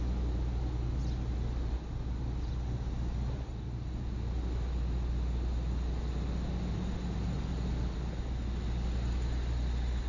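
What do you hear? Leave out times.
City street traffic: a steady low rumble of engines and passing vehicles.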